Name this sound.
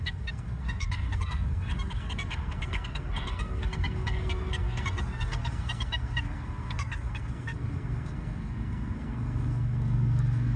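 bird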